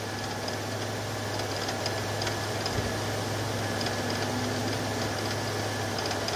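2001 Monte Carlo SS's 3.8-litre 3800 Series II V6 idling with a knock under the hood, slowly getting louder. The knock eases when the AC is switched on and then slowly comes back. The owner can't place it and wonders whether it is the AC compressor bearing or a push rod, somewhere at the back of the engine on the passenger side.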